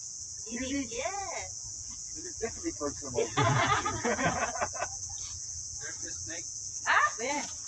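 Steady high-pitched insect chorus from the mangroves, in two bands that go on unbroken, with faint voices now and then and a short rush of noise about three and a half seconds in.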